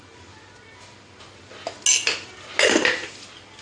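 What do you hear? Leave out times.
Kitchen utensils clinking and clattering against a frying pan while ground pepper is added to softened onions.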